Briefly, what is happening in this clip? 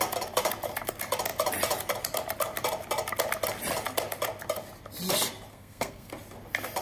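Wooden spatula beating egg into choux pastry dough in a stainless steel saucepan: rapid, continuous scraping and slapping against the pan's sides and bottom, with a few short breaks. The paste is being worked until it is smooth and sticky.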